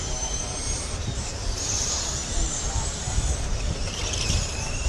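Electric radio-controlled late model race cars running laps of a dirt oval, their motors giving high thin whines that rise and fade every second or two as the cars power down the straights, over a low rumble.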